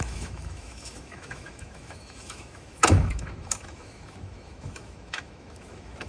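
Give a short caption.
Light rattling and tapping.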